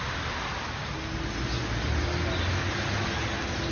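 City street traffic: cars and a bus idling and creeping in congested traffic, a steady low rumble, with a faint steady tone joining about a second in.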